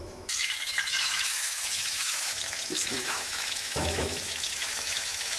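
Scored puti fish (small barb) frying in hot soybean oil in a nonstick pan: a loud, steady sizzle that starts abruptly under half a second in, with a spatula stirring in the pan.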